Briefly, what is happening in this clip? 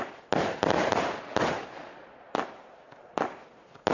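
Black Ice consumer firework battery, a 47-shot cake, firing.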